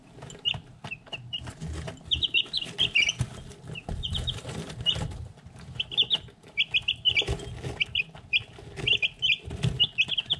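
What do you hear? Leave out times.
Three-week-old chicks peeping in short, high chirps again and again as they peck at feed in a ceramic dish, with small tapping and rustling underneath.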